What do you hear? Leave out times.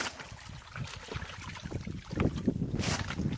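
A plastic bucket scooping and sloshing muddy water out of a shallow pit.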